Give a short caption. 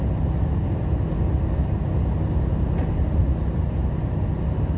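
Steady engine and road noise inside a semi-truck's cab at highway speed.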